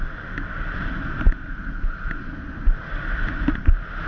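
Wind rushing over a body-mounted GoPro and the low rumble of riding down through soft off-piste snow, with a few sharp knocks, about one and a half seconds in and again near the end.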